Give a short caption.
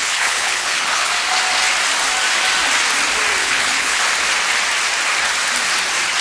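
Audience applauding, greeting the conductor as he walks on stage.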